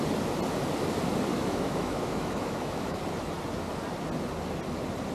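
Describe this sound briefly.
Ocean surf washing onto a sandy beach: a steady rush of waves, with some wind buffeting the microphone.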